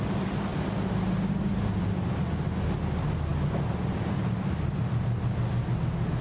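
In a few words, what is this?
water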